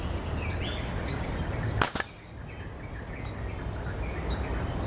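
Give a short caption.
Insects buzzing and chirping steadily over a low rumble, with a few short bird calls.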